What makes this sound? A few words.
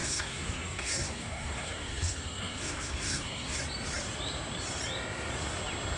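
bird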